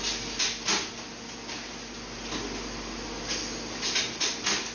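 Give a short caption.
Steelco VS6/2 steam sterilizer running a test cycle.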